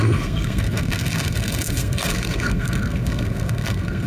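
Crinkling of a plastic chip bag being handled, with a sharp click about two seconds in, over a steady low rumble.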